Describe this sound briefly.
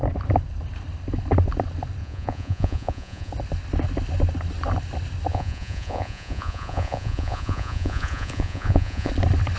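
Wind rumbling on the microphone of an action camera mounted on the rig, over water rushing and spraying past an 81-litre wave windsurf board as it planes fast across chop. The hull slaps the waves in frequent sharp knocks.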